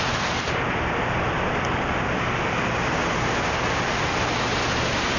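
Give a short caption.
Steady rushing noise with a faint low hum underneath, even and unbroken throughout; no calls from the storks.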